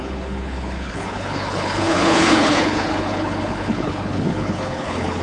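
A road vehicle passing close by, its sound swelling to a peak about halfway through and then fading, over a steady low rumble of traffic.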